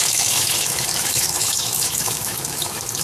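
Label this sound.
liquid pouring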